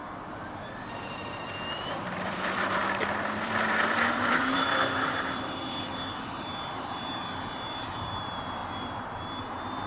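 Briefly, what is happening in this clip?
Radio-controlled model plane's motor and propeller throttling up for takeoff.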